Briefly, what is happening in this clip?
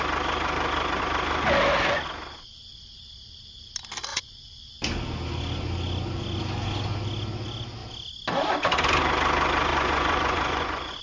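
A few sharp clicks.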